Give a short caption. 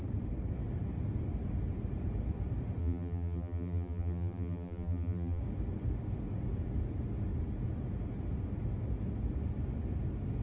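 Steady low rumble of an Airbus A320's jet engines and rushing airflow, heard inside the passenger cabin during the approach to landing.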